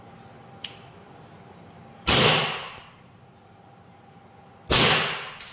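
Army Armament R601 Combat Master green-gas blowback airsoft pistol fired twice, about two and a half seconds apart, each shot a sharp report with a short echo. A light click comes about half a second in, and a smaller one follows the second shot.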